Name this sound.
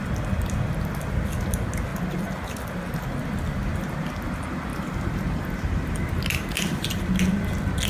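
otter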